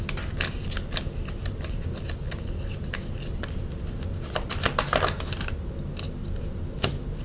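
Tarot cards being shuffled by hand: a run of light, quick card clicks and flutters, thickest near the start and again about four and a half seconds in, over a low steady hum.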